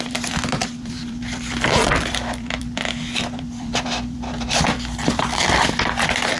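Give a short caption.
Glossy paper booklet pages being turned and handled, with irregular crinkling rustles and page flaps that come in flurries.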